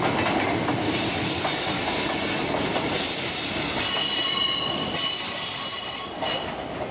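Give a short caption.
A Japanese level-crossing alarm bell rings as a Kintetsu Osaka Line electric train runs past, its wheels clattering over the rail joints.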